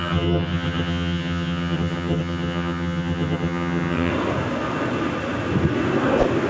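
Wind buffeting the microphone: an uneven low rumble that comes in gusts, over a steady hiss.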